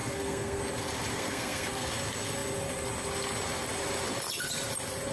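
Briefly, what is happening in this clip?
Industrial plastic film shredder running, its toothed cutter rotors tearing up polyethylene film bags, with a steady mechanical whine over the grinding noise.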